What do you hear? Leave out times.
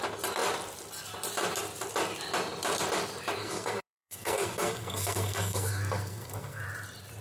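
Kitchen utensils clicking and knocking in an irregular run of sharp taps, over a low steady hum.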